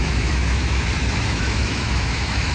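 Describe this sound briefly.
Steady outdoor city background: a low, fluctuating rumble of distant traffic with a fainter hiss above it.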